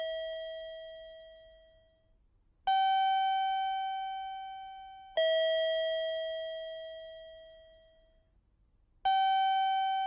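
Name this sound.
station chime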